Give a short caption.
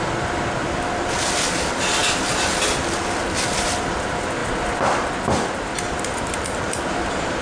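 Steady hum of kitchen machinery and ventilation.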